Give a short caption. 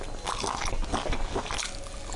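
A person biting into and chewing a sauce-coated piece of food, with many short, irregular clicks of chewing.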